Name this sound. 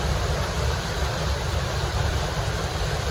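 background noise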